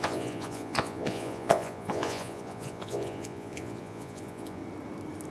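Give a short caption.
Hands kneading crumbly chhena (fresh curd cheese) mixed with arrowroot in a stainless steel bowl: soft, irregular squishing and pressing, with a few sharp clicks and light knocks against the bowl.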